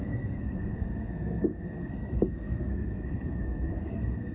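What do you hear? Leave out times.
Tobu 10050-series electric train running along the track, heard from the cab.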